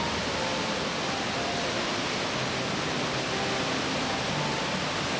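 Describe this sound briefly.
River water rushing over rock ledges in shallow cascades and rapids: a steady, even rush of white water.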